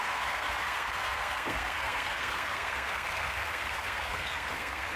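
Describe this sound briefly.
Applause: a steady crowd of hands clapping that slowly dies down.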